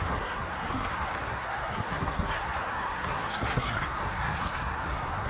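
Open-field ambience: wind buffeting the microphone with an uneven low rumble, and a few faint, short distant calls above it.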